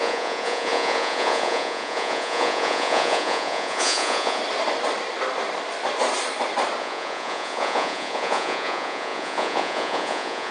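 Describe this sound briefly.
Kowloon Through Train passenger coaches passing a station platform without stopping: a steady rumble of wheels on rail with clickety-clack at the rail joints, and three brief high hissing bursts.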